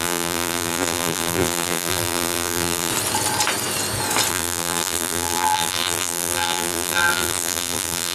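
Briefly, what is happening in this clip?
Grasshoppers frying gently in shallow vegetable oil in a cast-iron skillet as they crisp up: a steady sizzle with many small crackles and pops.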